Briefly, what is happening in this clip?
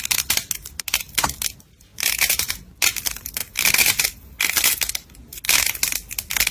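Hands squeezing, stretching and kneading fluffy slime: dense, irregular crackling and popping as air pockets burst.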